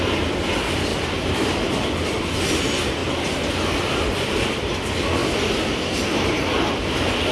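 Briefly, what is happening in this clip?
Wagons of a long pulp freight train rolling steadily past at close range: an even rumble of steel wheels on the rails, with scattered light clicks.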